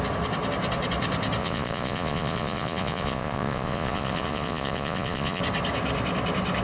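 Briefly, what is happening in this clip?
A small scrubbing brush tool scratching rapidly along the painted edge of a plastic model railcar, rubbing the paint down toward bare plastic.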